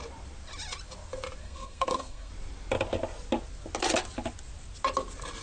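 Small clicks and scratchy rustles of hands working a small plastic syringe at a power-steering fluid reservoir, drawing out the old fluid. The noises come more often from about one and a half seconds in, with a louder scratchy burst about three and a half seconds in.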